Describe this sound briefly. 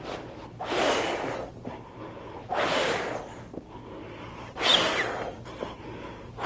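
A man breathing hard while doing push-ups.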